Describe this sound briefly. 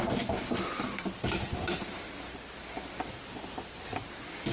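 Light clicks and knocks of plastic breast pump parts and a milk bottle being handled on a stone countertop.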